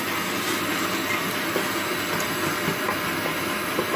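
Whole spices frying in hot oil in a metal pot, a steady sizzle, while a wooden spatula stirs them and taps against the pot a few times, mostly near the end.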